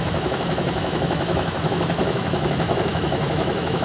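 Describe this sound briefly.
LG top-loading washing machine's spin tub turning on its freshly replaced gearbox bearing: a steady, very smooth running hum with a thin high whine.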